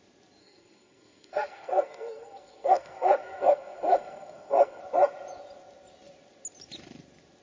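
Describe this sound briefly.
An animal calling.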